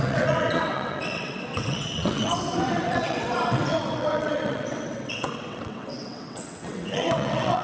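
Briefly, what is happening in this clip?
Basketball game sounds in an echoing gym: many short, high sneaker squeaks on the court floor and a basketball bouncing, over a steady background of players' and spectators' voices.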